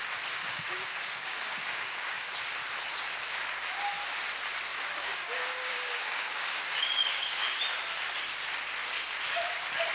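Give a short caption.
Audience applauding steadily.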